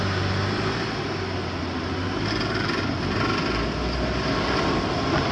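Cars at a railway level crossing idling and then moving off across the tracks: a steady low engine hum with road-traffic noise.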